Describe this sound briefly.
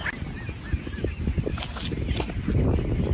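Ducks calling.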